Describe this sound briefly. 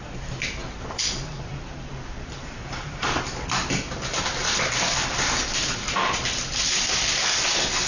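Hands handling a hockey card box and its cards: scattered crinkles and sharp clicks of cardboard and card stock.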